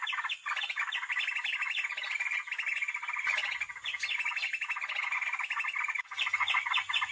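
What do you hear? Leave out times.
Green leafbird (cucak ijo) calls from a bird-trapping lure recording of fighting calls: a loud, dense, rapid chatter of repeated notes that runs almost without pause, with a few very short gaps.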